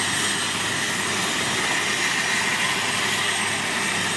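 Super Puma helicopter's twin turbine engines and rotor running steadily at a loud, even level, with a constant high whine over the rush.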